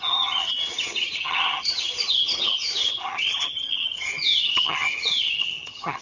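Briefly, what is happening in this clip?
Songbirds chirping in quick repeated runs of short notes, with a lower cooing call now and then. Scattered sharp clicks and crunches from chewing run through it.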